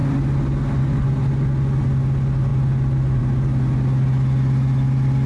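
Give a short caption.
1968 Oldsmobile 442's V8 engine and exhaust droning steadily as the car cruises at even speed, heard from inside the cabin.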